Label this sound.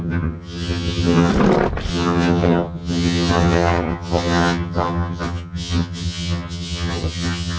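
stones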